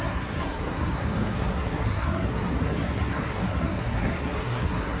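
Steady city traffic noise from cars on a wide road: a low, even rumble with no single vehicle standing out.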